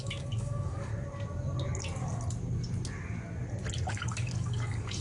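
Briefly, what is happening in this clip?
Whey dripping and splashing into a pot of whey as a ball of fresh mozzarella curd is squeezed by hand: scattered faint drips over a low steady rumble.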